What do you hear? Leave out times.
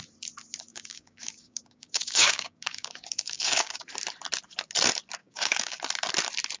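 Waxed-paper wrapper of a 1989 Topps football card pack being torn open and peeled off the cards, crinkling and crackling in irregular bursts, with a few louder crackles spread through.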